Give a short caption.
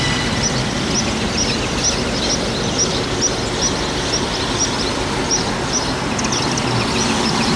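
EMD diesel locomotive's engine running with a low rumble as it creeps slowly along.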